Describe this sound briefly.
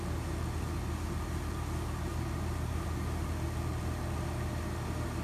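Universal U445 tractor's diesel engine running steadily while pushing a pile of paddy grain with a front blade.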